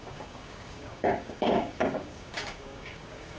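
Wires and crimp connectors being worked by hand: a faint click at the start, then a few short, sharp clicks and crunches in quick succession, the loudest about one and a half seconds in.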